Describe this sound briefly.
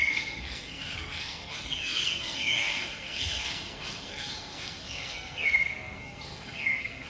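Wild forest birds calling, several overlapping calls.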